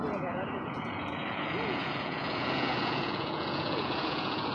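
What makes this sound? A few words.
bus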